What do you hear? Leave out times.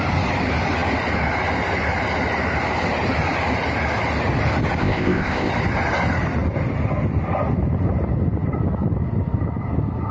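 JR West 683 series limited express electric train running through the station without stopping.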